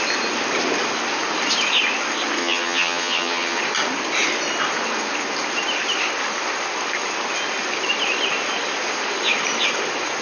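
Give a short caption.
Outdoor background ambience.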